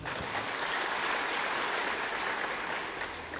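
A large audience applauding in a big hall. The clapping swells up just after the start, holds, and dies away near the end.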